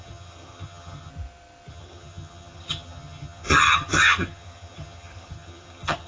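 A person coughing twice in quick succession, over a steady electrical hum.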